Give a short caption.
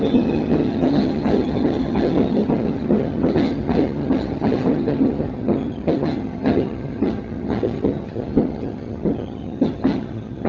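New York City Subway 1 train (R62A cars) running into the station close by, a steady rumble with wheels clacking over rail joints, loudest as the cars pass.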